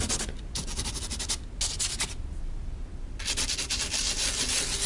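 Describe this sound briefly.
Hand rubbing over dry watercolour paper, scraping off dried table salt crystals: a rapid gritty scratching in quick strokes.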